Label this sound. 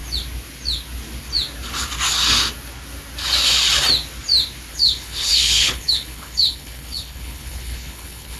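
knife scraping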